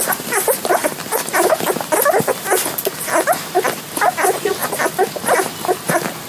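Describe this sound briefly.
Chocolate Labrador puppies suckling together at their mother's teats.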